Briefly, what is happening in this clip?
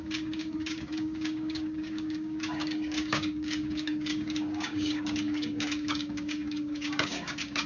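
Sole treadmill motor running with a steady whine, under the quick irregular patter of a corgi's paws and nails on the moving belt.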